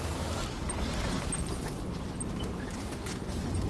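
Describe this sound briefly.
A few clicks and a sharp thump.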